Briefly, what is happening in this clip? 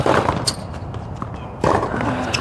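Tennis ball being struck by rackets and bouncing on a hard court during a serve and rally.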